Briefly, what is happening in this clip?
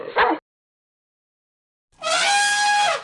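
A few short animal calls.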